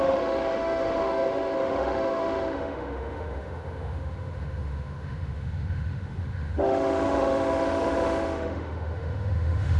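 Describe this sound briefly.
CSX diesel freight locomotive's multi-note air horn sounding three blasts for the crossing.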